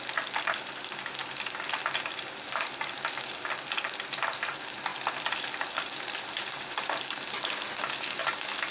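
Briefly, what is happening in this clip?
Battered maitake mushroom tempura deep-frying in vegetable oil.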